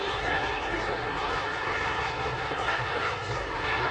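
Stadium crowd noise: a steady din of many voices from the stands.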